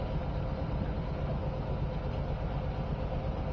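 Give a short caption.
Vehicle engine running steadily with an even low hum.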